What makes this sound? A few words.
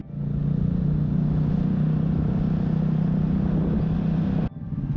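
scooter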